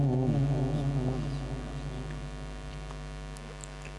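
The last of a reciter's long held note of Quran recitation dies away through the public-address system in the first second or so, leaving a steady electrical mains hum from the sound system.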